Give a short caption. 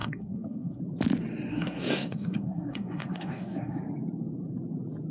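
Scattered small clicks and scrapes of butterfly beads and thin craft wire being handled and twisted.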